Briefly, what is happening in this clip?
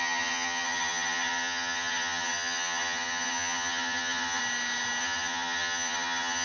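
Heat gun running with a steady motor hum and fan rush.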